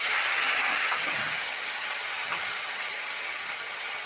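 Chopped onions and green chillies hitting hot mustard oil in a steel wok: a sudden loud sizzle that settles into a steady sizzle, with a couple of faint clicks.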